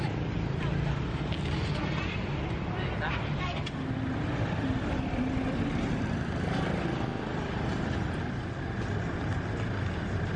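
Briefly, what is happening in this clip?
Busy street ambience: a steady rumble of passing motorbikes and cars, with people talking in the background.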